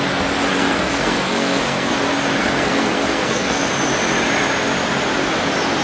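Steady background machine hum with an even hiss over it and no distinct events; a faint high whine comes in about three and a half seconds in.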